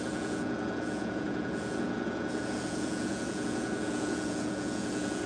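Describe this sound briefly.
Fan-cap airbrush hissing steadily as it sprays Mr Hobby Surfacer 1000 primer at about 20 psi.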